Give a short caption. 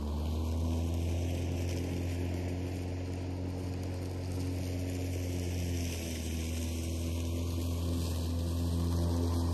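Makita 18V X2 (36 V) cordless self-propelled lawn mower running, its blade spinning with a steady low hum as it cuts tall grass.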